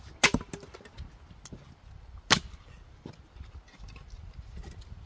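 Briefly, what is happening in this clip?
Axe splitting firewood on a chopping block.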